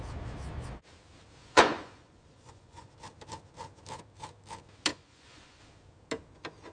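A steady hiss cuts off about a second in. Then comes a single loud knock, a run of about eight light ticks at roughly three a second, and a few sharp clicks near the end: small hand tools tapping and clicking on metal.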